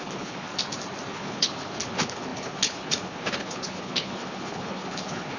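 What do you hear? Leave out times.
Rain falling.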